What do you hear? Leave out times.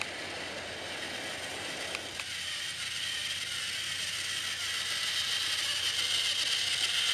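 Battery-powered Trackmaster toy train motors and gearboxes whirring as the engines run along plastic track, with small clicks.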